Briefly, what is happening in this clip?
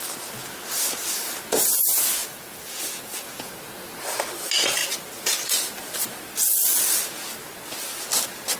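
Trading cards being handled on a wooden table: irregular clicks and taps, with a few short rubbing swishes as cards are slid and moved.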